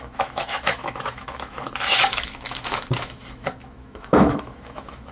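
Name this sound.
foil wrapper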